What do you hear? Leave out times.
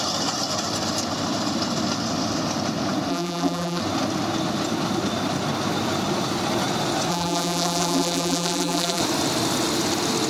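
Yanmar YH850 combine harvester running under load while harvesting rice: the steady noise of its engine and threshing machinery, with a constant hum and a faint high whine.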